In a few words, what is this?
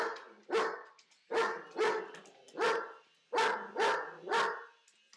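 dog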